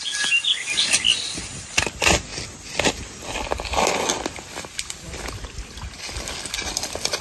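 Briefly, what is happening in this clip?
A spade cutting and scraping into damp soil.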